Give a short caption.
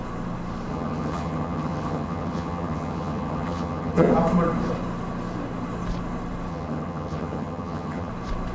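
A steady low electrical or mechanical hum with a faint higher whine over a constant background noise.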